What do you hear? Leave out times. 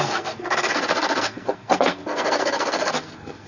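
Hand sanding the edge of an oak board with a sanding sponge.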